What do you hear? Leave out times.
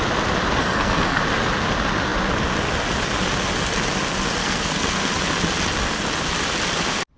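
Steady rush of storm wind and rain around a sailboat's cockpit under its canvas bimini, with no let-up.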